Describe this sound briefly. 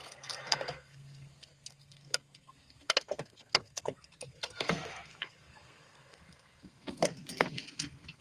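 Scattered sharp knocks and rattles, with three louder swishing noises.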